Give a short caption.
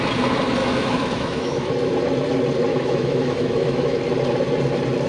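Motorhome engine idling steadily, a low even hum.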